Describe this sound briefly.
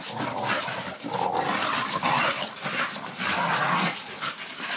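Two Staffordshire bull terriers play-fighting, making short, irregular rough play noises at each other.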